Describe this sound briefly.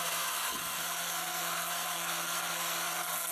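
Angle grinder with an abrasive disc running steadily, grinding the steel blade of a knife forged from a bolt.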